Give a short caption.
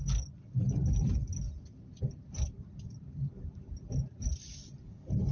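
Car driving, heard inside the cabin.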